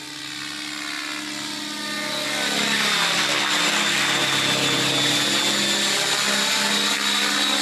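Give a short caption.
Align T-Rex 700 electric RC helicopter in flight: the whine of its main rotor and electric motor sweeps down and up in pitch as it manoeuvres.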